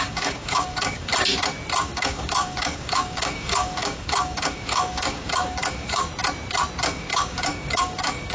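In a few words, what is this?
clock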